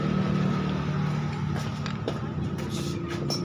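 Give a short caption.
A vehicle engine hums steadily in the background, with indistinct voices. A few sharp metallic clicks come from scooter CVT pulley parts being handled.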